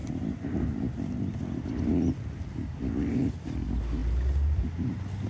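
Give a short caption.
Beltex ewes grazing close by, tearing and chewing grass in short, irregular bursts.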